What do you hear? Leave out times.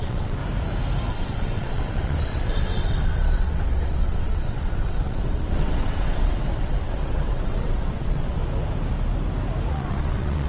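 Busy street traffic, mostly motor scooters and motorbikes running past in a steady mass.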